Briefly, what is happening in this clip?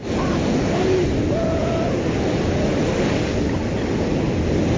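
Ocean surf breaking and washing up a sandy beach, with wind buffeting the microphone.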